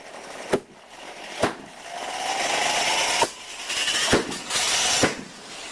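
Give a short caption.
Homebuilt turbocharger jet engine, fuelled with pressurised kerosene, on a rough start.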